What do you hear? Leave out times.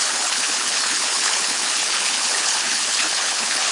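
Three-tier Henri Studio Renaissance fountain running: water spills steadily off the scalloped tier edges and splashes into the basin below, giving a continuous, even splashing hiss.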